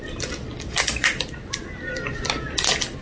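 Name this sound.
plastic packaging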